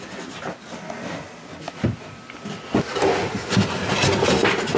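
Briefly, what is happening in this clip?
Wooden cabinet doors being handled and fitted into their face frames: a string of separate knocks and taps, wood against wood.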